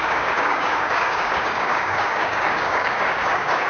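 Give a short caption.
Audience applauding in a concert hall.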